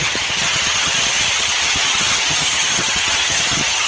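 Pressure washer jet blasting a concrete wall: a steady, loud hiss of high-pressure water spray.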